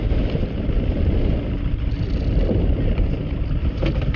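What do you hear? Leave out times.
Steady low rumble of wind and water around a small open fishing boat at sea, with a faint steady hum beneath and a few sharp knocks scattered through.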